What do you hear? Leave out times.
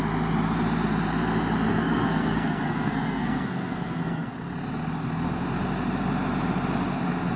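Diesel engine of a JCB 3DX backhoe loader running as it works the loader bucket, its note and loudness shifting up and down with the load.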